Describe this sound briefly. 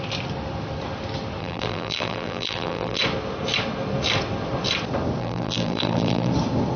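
Ratchet wrench clicking in short strokes as a mounting nut is loosened.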